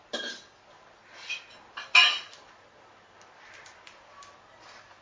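Budgies on a wire cage making three short, harsh sounds about one, two and nearly two and a half seconds in, the last the loudest, followed by a few faint clicks.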